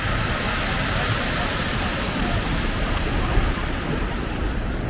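Sea surf breaking over rocks and a pebble shore: a steady rush of waves, with a short crackle near the end.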